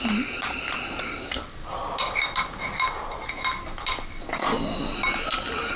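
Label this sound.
chopsticks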